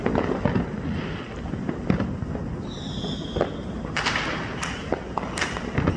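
Fireworks and firecrackers going off in a steady barrage of pops and bangs of varying loudness over a constant low rumble, with a brief high whistle about halfway through.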